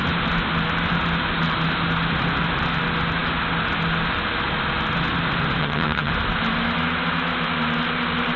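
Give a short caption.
DFD F183D quadcopter's motors and propellers whirring, heard close up from its onboard camera. The hum stays steady.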